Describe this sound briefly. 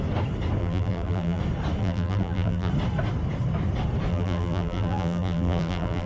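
Stephenson's Rocket replica steam locomotive under way, heard from the tender just behind it: a loud, steady rumble of wheels on rail with scattered clicks.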